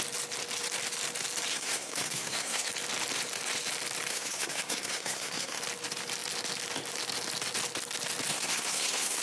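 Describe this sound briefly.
Thin disposable plastic gloves crinkling and rustling as gloved hands rub seasoning into raw chicken pieces on a cutting board: a continuous run of soft crackles with scattered sharper clicks.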